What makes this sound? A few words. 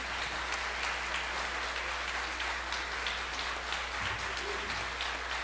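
applause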